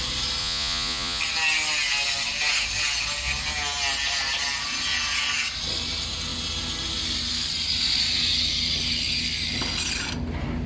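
Power tool cutting a fibre cement cladding board, a loud high hiss with a wavering pitch that stops abruptly near the end.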